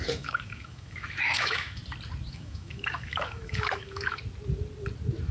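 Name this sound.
water splashing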